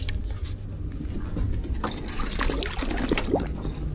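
Metal fish stringer clinking and rattling as a bass is clipped on and let down over the boat's side, with scattered sharp clicks, some splashing of the fish in the water and a louder clatter near the end, over a steady low rumble.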